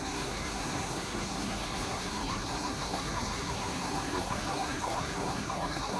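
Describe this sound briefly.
Steady rush of torrential rain and floodwater.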